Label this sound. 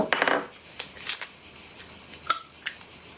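mallet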